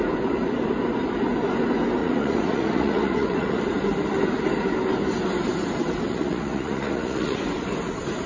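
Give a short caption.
A New York City Subway A train running along the far track of an underground station.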